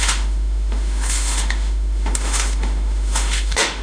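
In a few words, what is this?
whisk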